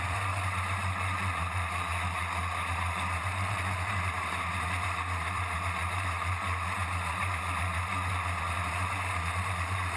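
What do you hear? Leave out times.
Quadcopter's electric motors and propellers buzzing steadily in flight, picked up by a camera mounted on the craft.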